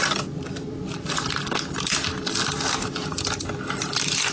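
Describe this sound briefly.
Hands opening a blind-box toy package: cardboard and plastic wrapping torn and crinkled, with scattered clicks and taps of handling.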